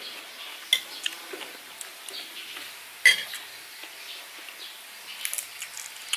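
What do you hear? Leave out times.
Cutlery clinking against plates and bowls during a meal, in scattered sharp clicks.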